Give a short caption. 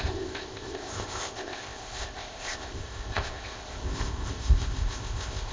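Dough ball frying in a small pot of hot oil on a camping gas stove.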